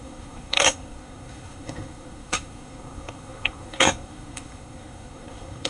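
Scattered sharp clicks and clacks from handling the plastic battery compartment of a Netatmo outdoor module while its small battery-cover screws are undone and the cover comes off. Two louder clacks come about half a second in and about three and a half seconds in, with fainter ticks between and after.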